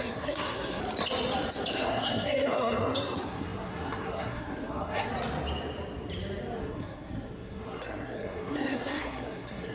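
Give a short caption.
Badminton doubles rally: rackets hitting the shuttlecock in quick, irregular strikes, with players' footfalls on the court, echoing in a large sports hall.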